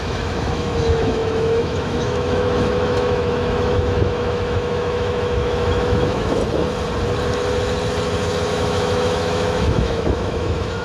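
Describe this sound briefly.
Cat 374F excavator's diesel engine running under load, with a steady whine as it digs blasted limestone.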